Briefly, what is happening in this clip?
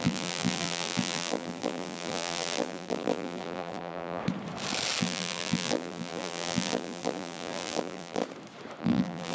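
Consumer fireworks battery (F2 cake) firing.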